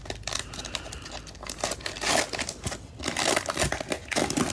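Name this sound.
plastic wrapper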